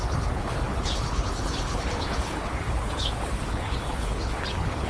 Звуки птиц, велосипедист, атмосферные звуки
Запись ZoomH2n